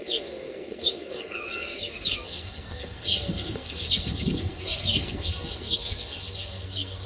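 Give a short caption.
Small birds chirping over and over in short, sharp notes.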